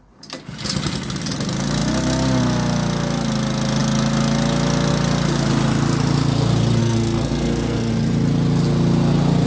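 20-year-old Rover petrol lawnmower engine starting on a pull of the starter cord: it catches about half a second in, picks up speed and settles into steady running.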